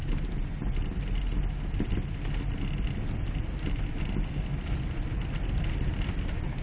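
Steady low rumble of a vehicle's engine and running gear heard from inside the cabin while driving through deep snow.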